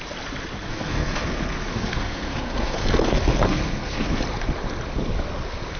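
Wind buffeting the microphone and choppy water splashing and rushing against the hulls of a Hobie Adventure Island sailing trimaran under way, with a louder surge of spray about three and a half seconds in.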